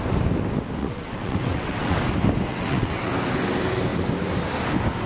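Strong wind buffeting the microphone in gusts over street traffic, with a passing car's hiss in the middle.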